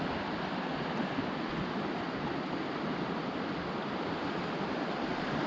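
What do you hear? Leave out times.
Small surf washing in over the shallows at the water's edge, a steady hiss of breaking and receding waves, with wind buffeting the microphone.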